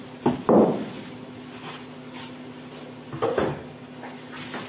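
Knocks and bumps from handling a boxed air fryer in its plastic wrapping and its power cord: two sharp knocks about half a second in, the second the loudest, then a few softer bumps past the middle and a click near the end. A faint steady low hum runs underneath.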